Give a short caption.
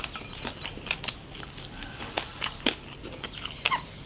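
A person biting and chewing crispy grilled meat close to the microphone: irregular crunches and mouth clicks throughout.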